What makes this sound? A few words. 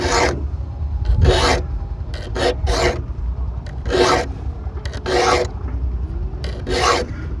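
file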